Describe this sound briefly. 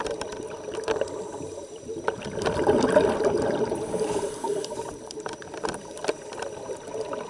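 Scuba divers breathing through their regulators underwater.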